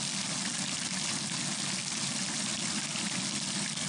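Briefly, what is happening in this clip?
A pool fountain's central spray jet, its water falling back onto the pool surface in a steady splashing of droplets.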